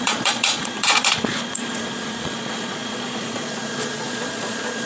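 Metal parts being handled: a steel pipe and its end cap click and knock together several times in the first second and a half, over a steady electrical hum.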